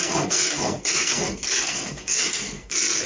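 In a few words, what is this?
food chopper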